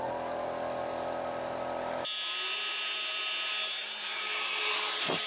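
Makeblock Laserbox Pro laser cutter running a cut job, its ventilation fan and air pump humming steadily. About two seconds in, the sound changes abruptly to a higher, hissier machine whir, with one sharp click near the end.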